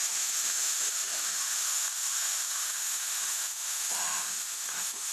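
Raw chicken pieces sizzling in hot cooking oil in a wok, a loud, steady hiss.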